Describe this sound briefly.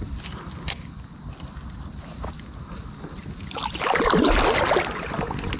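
A steady high-pitched chorus of insects.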